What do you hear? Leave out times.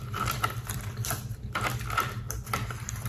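Close-miked eating sounds: chewing.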